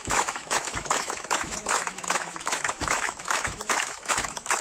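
A group of schoolchildren clapping their hands in welcome: quick, fairly even applause of many hands together.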